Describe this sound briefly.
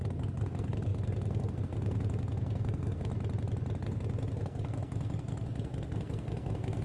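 Harley-Davidson Sportster Roadster's air-cooled V-twin idling steadily through Vance and Hines shorty pipes with baffles.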